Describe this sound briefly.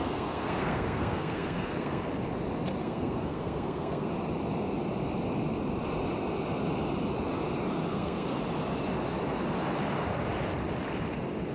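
Ocean surf breaking and washing in foam over the shore, a steady rush of water, with wind buffeting the microphone.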